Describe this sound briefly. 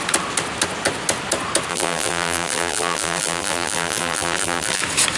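A knife blade hacking rapidly into a peeled raw jackfruit held in the hand, shaving it into fine shreds.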